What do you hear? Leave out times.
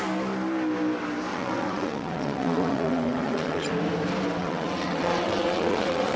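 Several vehicle engines running at once, their pitch wavering up and down unevenly.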